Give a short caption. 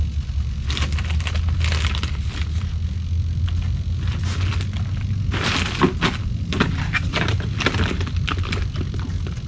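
Scattered clicks, knocks and crinkles of hands working on a foam RC airplane at a bench.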